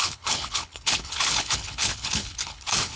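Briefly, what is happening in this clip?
Dry bamboo stems and twigs crackling and snapping as hands push into a thicket of wild bamboo.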